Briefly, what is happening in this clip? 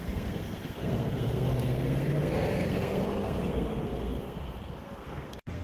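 Ford Mustang accelerating away.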